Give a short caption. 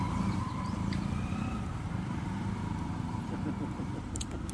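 A steady low engine hum.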